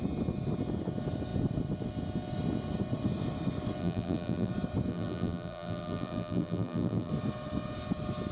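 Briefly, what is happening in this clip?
A 450-size electric radio-controlled model helicopter, a scale AS350 Squirrel, in flight, its motor and rotor giving a steady high whine.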